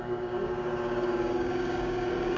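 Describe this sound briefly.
Two sharp clicks.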